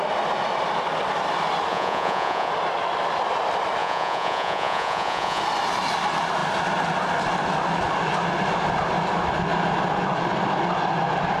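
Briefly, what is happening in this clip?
VR Class Hr1 steam locomotive no. 1009 approaching and running through a station with its train.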